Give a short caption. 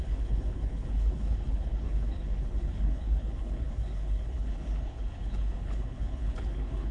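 Steady low rumble of a Union Pacific freight train's cars rolling past, heard from inside a car.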